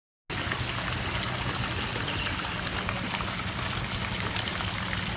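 Steady rush of water, with a faint low hum underneath, starting abruptly about half a second in.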